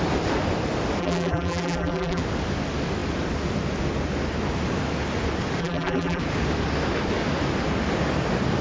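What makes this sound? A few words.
boat engine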